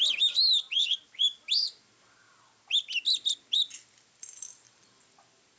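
Budgerigar whistling a quick run of high chirpy notes that glide up and down, canary-like, in two bursts: about two seconds of notes, a short pause, then another second of them.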